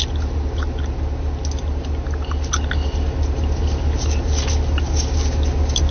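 Steady low background hum with faint scattered clicks and ticks over it.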